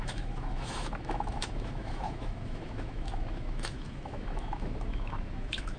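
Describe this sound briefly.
A person chewing a large mouthful of rice eaten by hand, with many short wet mouth smacks and clicks.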